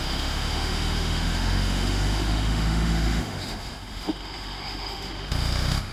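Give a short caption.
Diesel farm tractor engines stuck in deep paddy mud.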